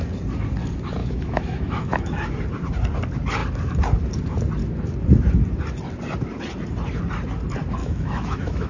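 Two dogs playing rough, with many short dog vocal sounds over a steady low rumble. A person laughs about halfway through.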